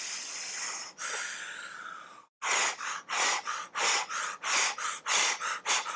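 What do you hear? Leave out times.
A woman breathing forcefully: two long blowing exhales.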